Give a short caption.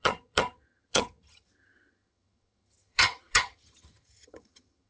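Light hammer taps planishing the rippled edge of a thin embossed aluminium badge on a steel railway-tie anvil.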